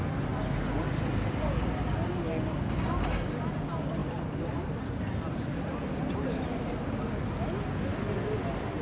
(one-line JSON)
{"title": "Ανθυπασπιστού Μιλτιάδη Γεωργίου, Ξάνθη, Ελλάδα - Central Square/ Κεντρική Πλατεία- 13:15", "date": "2020-05-12 13:45:00", "description": "Men discussing, people talking distant, distant traffic.", "latitude": "41.14", "longitude": "24.89", "altitude": "85", "timezone": "Europe/Athens"}